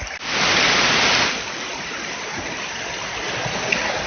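Stream water rushing steadily over a rocky bed, louder and hissier for about a second near the start.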